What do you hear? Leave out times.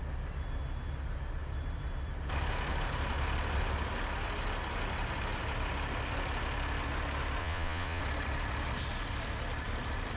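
Semi-truck diesel engines idling with a steady low rumble.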